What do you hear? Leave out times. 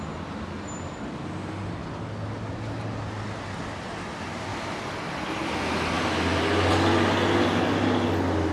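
City street traffic.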